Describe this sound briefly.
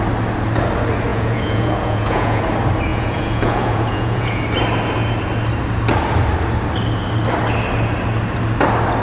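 Doubles badminton rally on a wooden hall court: repeated sharp racket hits on the shuttlecock and short shoe squeaks, over a steady low hum.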